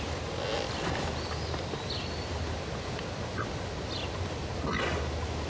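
A stressed two-year-old colt lying down with one foot tied up, breathing, with one short loud snort about four and a half seconds in.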